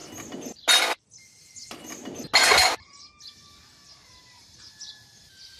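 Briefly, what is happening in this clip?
A handful of sharp knocks.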